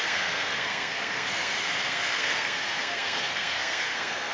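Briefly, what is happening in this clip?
Steady hiss of heavy rain in a thunderstorm.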